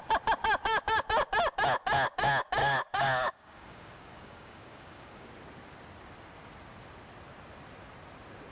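A lemur calling: a run of about fifteen short, loud calls, each rising and falling in pitch, coming quickly at first and then spacing out, stopping about three seconds in. After that only a steady hiss remains.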